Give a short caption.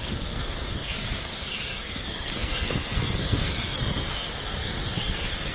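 Tropical outdoor ambience: a steady high insect chorus.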